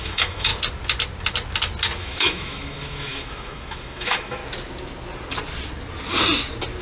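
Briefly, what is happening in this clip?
Irregular light clicks and taps of hands and tools handling metal parts.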